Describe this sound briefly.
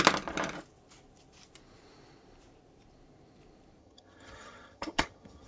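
Handheld rotary tool with a small diamond burr running at a steady speed, grinding away the hardened putty firewall of a 1:64 diecast car body.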